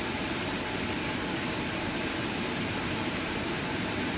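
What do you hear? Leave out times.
WashTec SoftCare2Pro gantry car wash's drying blowers running: a steady rush of air with a faint steady whine, the final drying stage of the wash programme.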